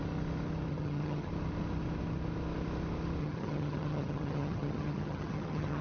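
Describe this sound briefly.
Royal Enfield Classic 350's single-cylinder engine running at a steady cruising pace through a Hitchcock's de-cat exhaust pipe, its note holding an even pitch throughout.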